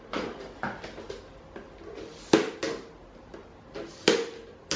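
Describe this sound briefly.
Irregular clicks and knocks of a photo softbox light and its stand being adjusted by hand, about a dozen sharp handling sounds spread out with quieter gaps between them.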